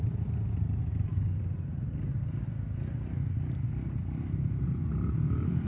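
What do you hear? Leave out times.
Small youth dirt bike engine running as the bike rides past.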